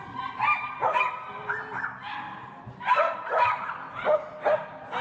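A dog barking over and over in short, high-pitched barks, about two or three a second.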